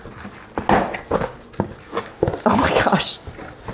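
A cardboard shipping box being handled and its flaps pulled open: a few sharp taps and knocks, the loudest about a second in, then scraping and rustling of cardboard near three seconds.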